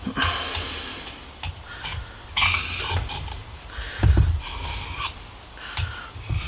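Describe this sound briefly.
Knife blade stroked back and forth across the 1000-grit side of a white corundum whetstone: irregular scraping strokes with short pauses between them, over a low rumble of handling on the mat, with a few sharp clicks. The edge is felt to be grinding on the stone.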